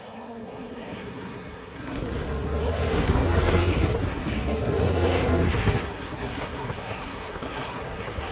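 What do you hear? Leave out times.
Motorcycle engine running under way through traffic, with heavy wind noise on the microphone.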